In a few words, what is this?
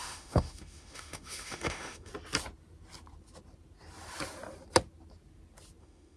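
paper pages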